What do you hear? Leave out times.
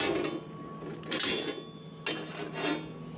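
Stainless steel panels of a flat-pack charcoal grill being fitted together by hand: a busy, irregular run of metal clanks, clicks and scrapes as the sheet-steel pieces slot and lock into place.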